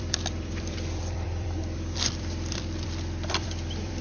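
A steady low hum, with a few sharp clicks and knocks from hands handling the homemade mixer's box and plastic parts.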